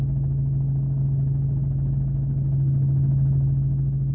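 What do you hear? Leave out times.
Helicopter in flight heard from the cabin: a steady, loud, unchanging drone with a strong low hum over a deeper rumble.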